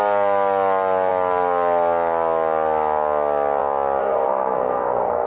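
LK-145 electric motor siren growling: a low, loud wail that falls slowly in pitch and fades a little as the dual rotors slow down.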